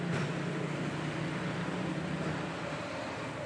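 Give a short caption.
Puris frying in a large iron karahi of hot oil.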